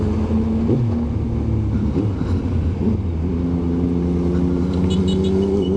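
Suzuki Bandit 1250's inline-four engine running at low, steady revs while the bike rolls slowly through traffic, with brief changes in pitch in the first half. Wind rumble is on the microphone.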